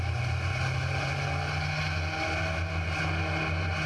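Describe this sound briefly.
Mini stock race car's engine heard from inside the car, running hard.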